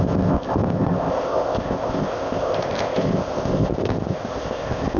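Wind buffeting the microphone in irregular gusts, with water splashing and lapping around a paddled sea kayak. A faint steady hum runs underneath.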